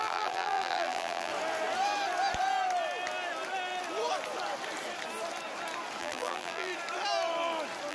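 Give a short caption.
Football stadium crowd cheering and chanting in celebration of a home goal, many voices together close around the microphone.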